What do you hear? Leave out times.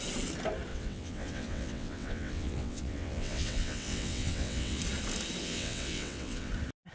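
Mountain bike ridden down a dirt trail, heard from a helmet camera: a steady rush of tyres over dirt and leaf litter, with rattling from the bike.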